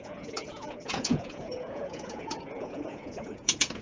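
Sharp clicks and taps of metal table-frame parts being handled and fitted together: one about a second in and a quick pair near the end, over a low wavering murmur.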